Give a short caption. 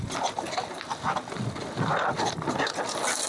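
Cube Analog mountain bike ridden over a rough dirt trail: tyres on dirt and the bike rattling and knocking over bumps in irregular bursts.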